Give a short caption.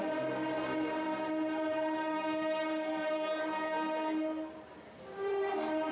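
Brass band playing a slow funeral march: long held chords.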